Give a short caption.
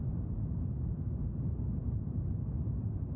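Steady low rumble inside the passenger cabin of an N700 series Shinkansen running at speed.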